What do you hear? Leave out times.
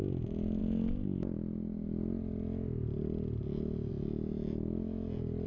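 Kawasaki KLX D-Tracker's single-cylinder four-stroke engine revving up and down over and over while the bike is held in a circling wheelie, with a couple of sharp clicks.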